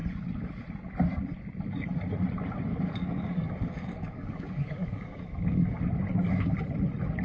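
Scuba divers' regulator breathing heard underwater: a low, muffled rumble with bursts of exhaled bubbles, louder for a while about five and a half seconds in.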